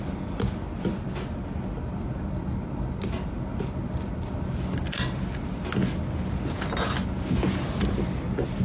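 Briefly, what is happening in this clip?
Small metal clicks, taps and handling noise as an Abu Garcia Ambassadeur 1500C baitcasting reel is taken apart and its handle-side plate is removed. Sharp clicks come at irregular intervals.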